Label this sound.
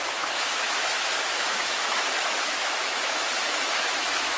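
river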